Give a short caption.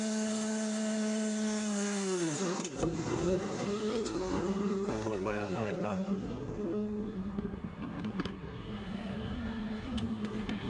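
Skoda Fabia RS Rally2's turbocharged 1.6-litre four-cylinder engine driven hard on track.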